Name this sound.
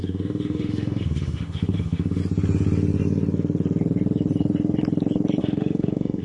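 engine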